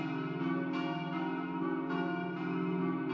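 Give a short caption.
Church bells swung in full peal in a Friulian 'doppio' ringing.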